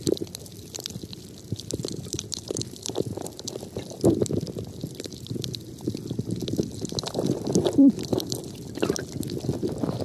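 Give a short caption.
Muffled underwater sound picked up through a camera's waterproof housing: a low gurgling rumble of moving water with scattered faint crackling clicks.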